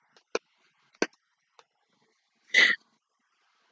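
Two small sharp clicks, then one short breathy huff from a person about three seconds in.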